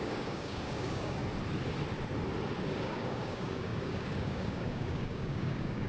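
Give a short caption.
Learjet 60 business jet's turbofan engines rumbling as it rolls out along the runway after landing.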